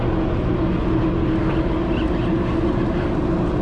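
A party fishing boat's engines running, a steady drone with a constant hum over a low rumble.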